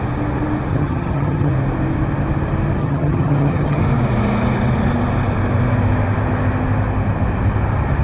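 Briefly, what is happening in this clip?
Freeway road noise from a procession of police patrol cars passing beneath an overpass.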